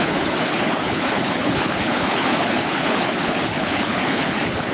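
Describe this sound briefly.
Waterfall rapids pouring over broad rock slabs: a loud, steady rush of white water with no let-up.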